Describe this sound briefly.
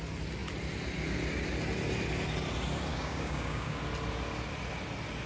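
A motor vehicle passing.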